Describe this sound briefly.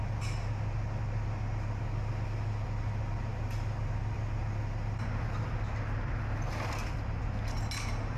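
Water-removal equipment running with a steady low drone.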